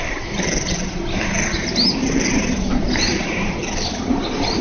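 A sleeping cat breathing: soft hissy breaths recur about every half second to second, with a few faint squeaky whistles, over a low steady hum.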